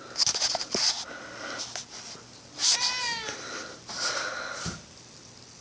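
Tabby house cat meowing at close range: several separate cries in the first five seconds, the clearest about three seconds in, drawn out and falling in pitch.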